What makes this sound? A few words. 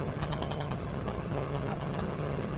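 hydraulic hammer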